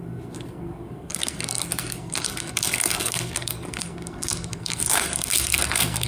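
Printed wrapper of a Palmolive Naturals bar soap crinkling as hands handle it, starting about a second in and continuing in dense bursts, loudest about five seconds in.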